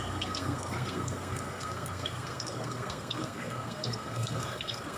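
Shredded sweet potato fritters frying in shallow oil in a wok: a steady sizzle with scattered small crackling pops. A sharp tap near the end.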